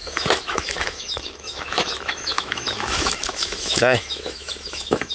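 A few sharp cuts of a kitchen knife slicing through chayote against a plastic tray, with a brief, loud pitched call about four seconds in.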